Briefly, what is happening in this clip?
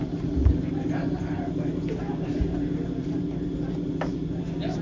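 A steady low hum from the band's stage amplification between songs, under faint murmuring voices.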